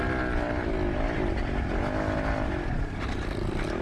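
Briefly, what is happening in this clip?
Kawasaki KLX110 pit bike's small air-cooled single-cylinder four-stroke engine revving up and backing off again and again as it is ridden, heard close up. Wind rumbles on the microphone underneath.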